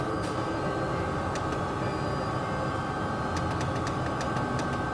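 Nocai NC-UV0609MAX UV printer running with a steady hum and a thin high whine, while its control-panel buttons click lightly several times, a quick run of presses a little past the middle.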